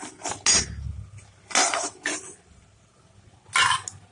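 Metal spoon scraping and clinking against a kadai while fried bori are lifted out of hot mustard oil: a series of separate knocks and scrapes, the loudest about half a second in.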